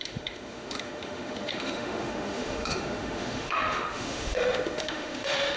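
Dried berries tipped into a plastic food-processor bowl, with light clicks and a rustling patter, then a few sharper knocks of plastic parts being handled near the end. The processor motor is not running.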